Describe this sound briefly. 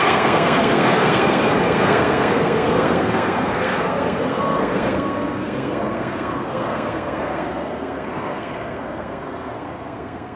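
Airbus A330-300's twin Rolls-Royce Trent 700 turbofans at takeoff thrust as the jet climbs out past.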